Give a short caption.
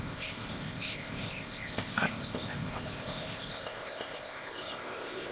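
Crickets chirring in a steady high trill.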